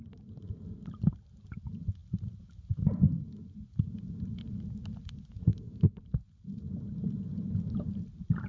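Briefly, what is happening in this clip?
Muffled underwater sound from a camera held below the surface: a low rumble of moving water, with scattered sharp clicks and crackles.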